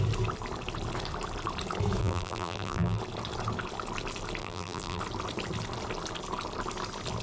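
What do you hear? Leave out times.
Chhana kofta curry gravy simmering uncovered in a stainless steel pan, bubbling and popping steadily.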